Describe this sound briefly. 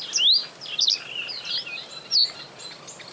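Male common reed bunting singing.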